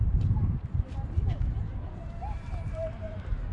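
Footsteps on stone paving and uneven wind rumble on the microphone of a handheld camera, with faint voices in the background.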